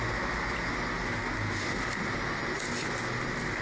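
A plastic laptop being handled, closed and turned over, with a couple of light clicks about three seconds in, over a steady background hum.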